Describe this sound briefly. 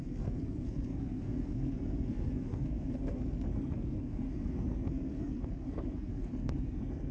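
Wind rushing over a bike-mounted GoPro Hero Session's microphone, mixed with the steady hum of a road bike's tyres on asphalt at speed.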